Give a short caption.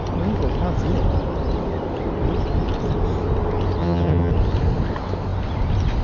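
A spinning reel being wound in against a hooked fish, under a steady rumbling outdoor background noise.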